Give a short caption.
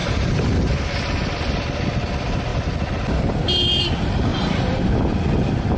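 Steady road-traffic rumble heard from a moving vehicle.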